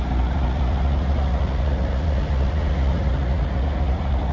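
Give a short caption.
DAF 3600 ATI tractor unit's turbo diesel engine idling steadily.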